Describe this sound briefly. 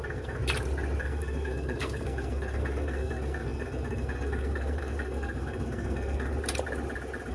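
Fishing boat's engine running steadily: a low hum with a light, rapid, even ticking over it.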